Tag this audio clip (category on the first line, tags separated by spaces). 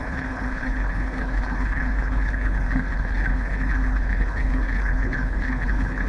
Soundscapes > Nature
phenological-recording field-recording data-to-sound soundscape alice-holt-forest Dendrophone modified-soundscape sound-installation artistic-intervention nature natural-soundscape raspberry-pi weather-data